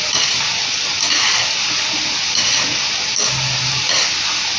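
Marinated cauliflower pieces deep-frying in hot oil in a metal kadai: a steady sizzle, with about four light clicks of a ladle stirring against the pan.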